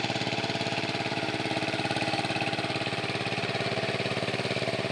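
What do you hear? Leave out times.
Walk-behind power tiller's engine running steadily as the machine works a flooded paddy field, puddling the soil for planting.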